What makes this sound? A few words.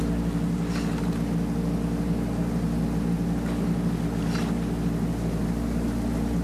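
outboard motor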